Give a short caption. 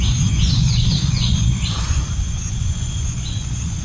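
Rice-paddy ambience: steady high-pitched insect trilling throughout.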